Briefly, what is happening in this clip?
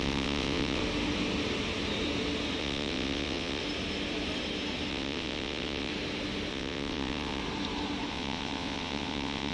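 WAP-7 electric locomotive rolling slowly to a stop at the head of an express train, its wheels rumbling on the rails over a steady hum.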